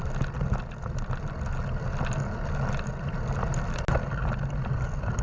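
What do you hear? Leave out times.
Mountain bike riding fast over a dirt forest singletrack, heard from an action camera riding along: a steady low rumble of tyres and wind, with frequent sharp rattles and knocks as the bike goes over bumps and roots.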